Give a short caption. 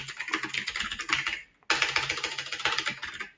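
Typing on a computer keyboard in about eight quick bursts of keystrokes, with short pauses between them.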